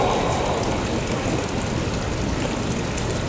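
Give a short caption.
Steady background hiss like running water.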